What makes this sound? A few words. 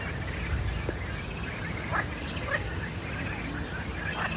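animal calls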